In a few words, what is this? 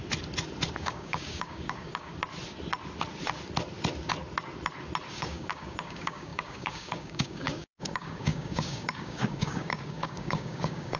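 water flow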